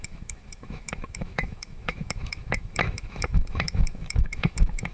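Rapid, irregular clicking and knocking, about three to five clicks a second, with dull thumps under them, from the rattle of a rider-mounted GoPro and the horse's tack as a paint horse is ridden.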